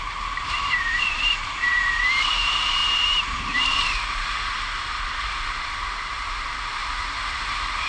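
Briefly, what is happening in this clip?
Airflow rushing past a tandem paraglider in flight, heard as steady wind noise with low rumble.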